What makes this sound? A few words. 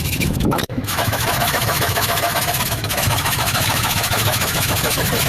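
paint scraper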